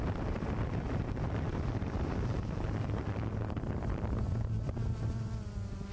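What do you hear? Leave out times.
DJI Phantom quadcopter's motors and propellers buzzing, heard from the camera on board, under a heavy rush of wind noise on the microphone. The motor pitch shifts as the drone manoeuvres.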